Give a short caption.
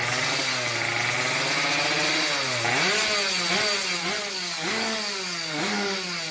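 Two-stroke underbone motorcycle engine, a Yamaha F1ZR, being revved in repeated blips.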